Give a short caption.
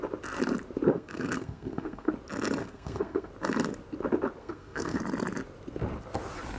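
A wine taster slurping a mouthful of wine.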